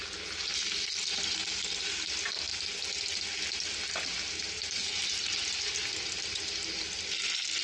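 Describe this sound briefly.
Stuffed potatoes sizzling and crackling in hot oil in a steel kadhai as they are turned.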